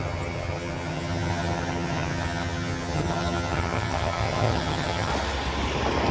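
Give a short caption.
Hydro-excavation vacuum truck running loudly: a steady low engine and blower drone with a rushing of air and water through the suction.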